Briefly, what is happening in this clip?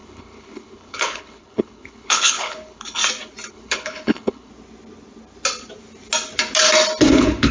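A utensil scraping and tapping against a stainless steel pan as cooked mushrooms are scraped out onto a plate: a series of sharp clinks, coming closer together.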